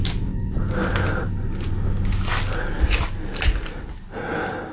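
Scattered clicks, scuffs and rustles of someone moving through a debris-strewn room, over a low hum that fades out a little before halfway.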